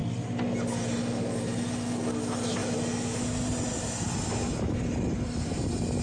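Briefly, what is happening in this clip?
Log truck's diesel engine running at a steady speed to drive the knuckleboom log loader's hydraulics.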